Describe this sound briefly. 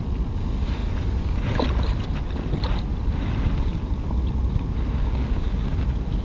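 Wind buffeting the action camera's microphone, a steady low rumble.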